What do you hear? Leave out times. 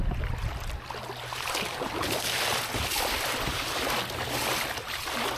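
Kayak paddle strokes and choppy water splashing and sloshing against the hull.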